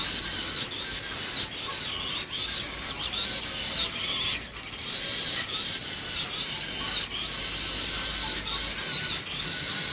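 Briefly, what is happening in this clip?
Small wheeled robot's tiny DC gear motors running, a high-pitched whine that wavers as the robot drives and turns. A few sharp clicks stand out.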